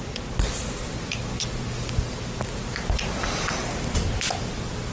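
Pet rabbit crunching oats: irregular sharp crunches and clicks, about fifteen in all, bunching together in the second half.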